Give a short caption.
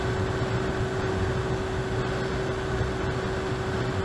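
Onboard sound of an AXN Floater-Jet RC plane's electric motor and propeller in flight: a steady whine over a hiss of rushing air.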